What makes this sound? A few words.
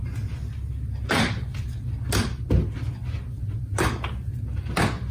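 glove catch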